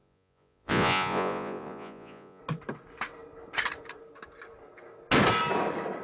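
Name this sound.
gunshot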